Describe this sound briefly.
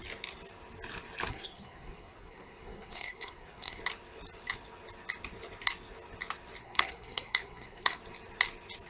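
Hot glue gun trigger being squeezed over and over as glue is pushed out, a series of short, sharp clicks.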